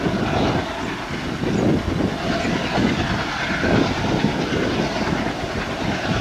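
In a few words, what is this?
diesel train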